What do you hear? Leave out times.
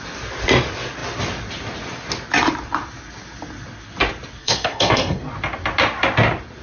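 Metal tongs clanking and scraping against a stainless steel pot as blue crabs are turned over.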